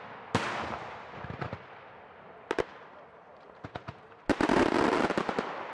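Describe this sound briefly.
Daytime fireworks.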